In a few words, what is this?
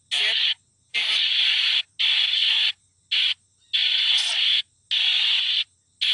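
spirit box app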